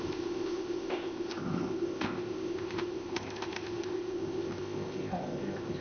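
A steady electrical hum held at one pitch, with a few faint scattered clicks and rustles.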